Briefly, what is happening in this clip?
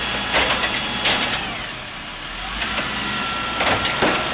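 Amrep automated side-loader garbage truck emptying a cart: the engine runs and revs to drive the hydraulic arm, with repeated clanks and bangs as the cart is lifted and shaken over the hopper.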